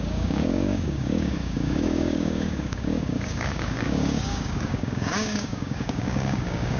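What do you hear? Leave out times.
Dirt bike engine heard close up from the rider's helmet camera, revving up and down unevenly as the bike picks its way along a rough wooded trail.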